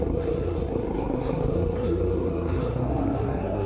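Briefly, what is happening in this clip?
Yamaha Grizzly 700's single-cylinder engine putting at low revs.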